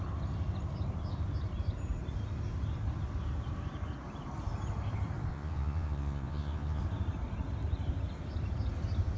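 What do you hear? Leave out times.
Outdoor dawn ambience: a steady low rumble, with faint, scattered high bird chirps over it.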